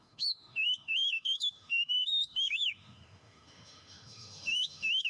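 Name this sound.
magpie-robin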